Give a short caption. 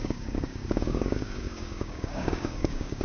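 Off-road motorcycle engine running at low revs, the pitch rising and falling with small throttle changes as the bike picks its way along a slippery, muddy rut. Short knocks and rattles from the bike come through over the rough ground.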